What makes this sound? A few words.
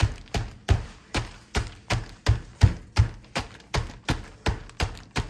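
pounding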